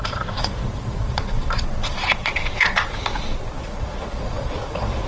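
Small clicks and clatters of hands handling small hard objects, with two sharp clicks about three seconds in, then quieter.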